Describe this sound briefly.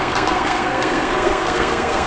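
Chopped red onions sizzling in hot oil in a frying pan as they are stirred with a wooden spatula: a steady hiss with scattered small pops and clicks.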